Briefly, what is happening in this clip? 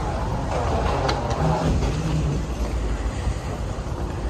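Steady low rumble and hum of a busy airport terminal corridor, with faint voices.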